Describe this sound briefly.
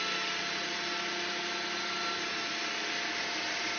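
Handheld electric drill spinning a drum-fed drain-cleaning cable, running steadily with a few held motor tones as the cable works through a clogged kitchen sink drain.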